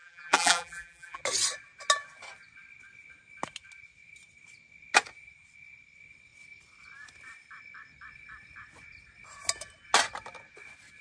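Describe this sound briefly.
Aluminium camp gear being handled: scattered clicks, knocks and metallic clinks as a folding aluminium table is assembled and a metal cooking pot, lid and canister stove are set down and fitted together. A steady high insect drone runs behind.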